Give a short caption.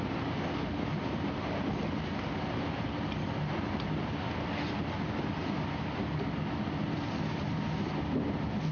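Inside a moving 12-series passenger coach (SuHaFu 12): steady rumble of the wheels on the rails, with the drone of the coach's underfloor diesel generator engine running underneath and a few faint clicks.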